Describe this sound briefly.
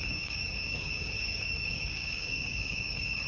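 Steady, high-pitched chorus of insects, unbroken throughout, with scattered sharp clicks and knocks over it.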